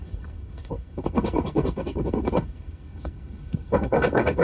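A scratchcard's coating being scratched off in quick, faint strokes: one spell about a second in and another near the end.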